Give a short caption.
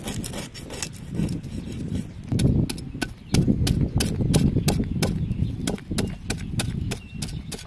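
Steel cleaver scraping the scales off a large fish on a wooden chopping board: rapid, repeated scraping strokes.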